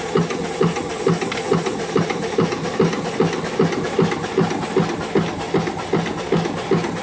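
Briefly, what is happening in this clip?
Small antique steam engine running steadily.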